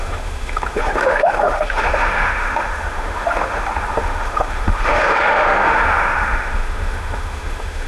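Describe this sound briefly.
Muffled underwater water noise picked up through a GoPro's sealed housing.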